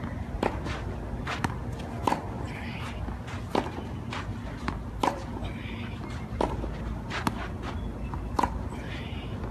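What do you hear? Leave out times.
A tennis rally.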